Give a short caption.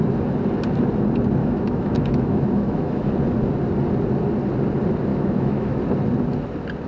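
A car driving: steady engine and road noise.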